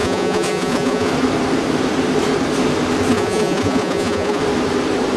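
Old Schlieren traction elevator travelling at full speed after starting off: a steady mechanical hum from the drive, with a few faint clicks along the way.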